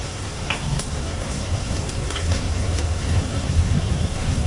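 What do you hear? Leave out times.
Dried fish (daing) frying in shallow oil in a pan: a faint, steady sizzle with a few scattered small ticks.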